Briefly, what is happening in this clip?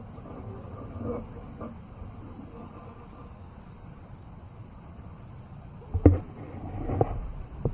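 Steady chirring of crickets and other field insects.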